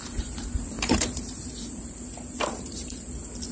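A hooked crucian carp is lifted out of the water on the line, with a few brief splashes and ticks. The loudest cluster comes about a second in, and a quick run of ticks comes near the end.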